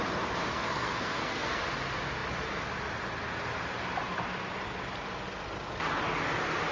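Steady rush of distant road traffic with a faint low engine hum, jumping louder about six seconds in.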